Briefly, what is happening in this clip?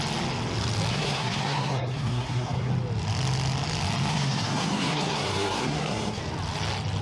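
Demolition derby cars' engines running and revving in a dirt arena, their pitch rising and falling again and again, with voices in the background.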